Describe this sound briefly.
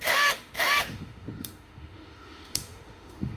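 Hitachi cordless impact wrench motor run in four short bursts, each spinning up with a rising whine and dropping back as the trigger is released. The tool runs again now that its faulty control board has been replaced. A low hum comes before the bursts.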